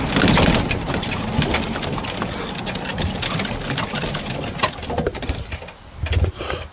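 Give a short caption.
Golf cart driving over rough ground.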